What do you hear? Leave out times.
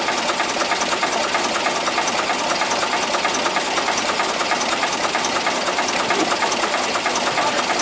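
Small narrow-gauge Motor Rail locomotive's engine idling with a steady, fast knocking clatter.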